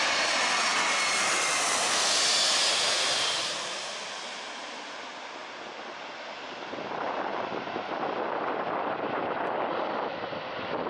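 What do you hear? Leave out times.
Boeing C-17 Globemaster III's four F117 turbofan engines on landing approach, passing overhead.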